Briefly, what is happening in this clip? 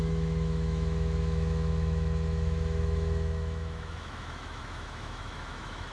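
Vac-Con vacuum truck's blower and engine running under load with a steady, loud drone.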